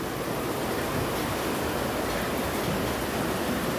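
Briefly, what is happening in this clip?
A steady rushing noise, with a couple of faint knocks.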